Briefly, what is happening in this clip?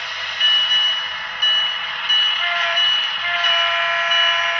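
Model diesel locomotive's LokSound sound decoder playing through its small speaker as the locomotive moves off.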